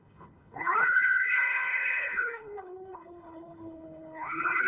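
Domestic cat yowling. A long drawn-out yowl starts about half a second in and trails off lower in pitch, then a second rising and falling yowl comes near the end.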